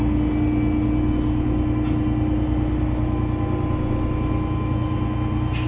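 KTR700 diesel railcar's engine running steadily with a constant low hum as the train pulls slowly away from the platform, heard inside the cabin. A brief sharp click near the end.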